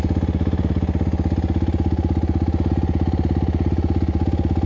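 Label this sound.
dirt bike engine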